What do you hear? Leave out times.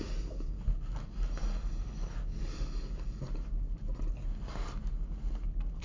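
A man chewing and crunching on pizza crust close to the microphone, with irregular crackles throughout.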